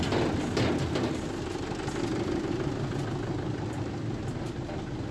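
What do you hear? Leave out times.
Diesel engine of heavy farm or construction machinery idling steadily.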